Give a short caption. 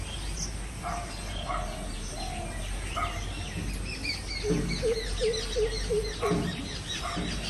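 Small birds chirping over and over in short arching calls.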